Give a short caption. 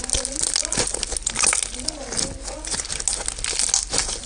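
Jelly cube slime, chunks of red and green jelly cubes bound in clear slime, squeezed and pulled apart by hand, giving an irregular run of crackles, snaps and sticky pops.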